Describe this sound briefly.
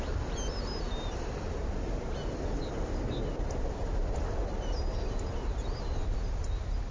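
Outdoor ambience.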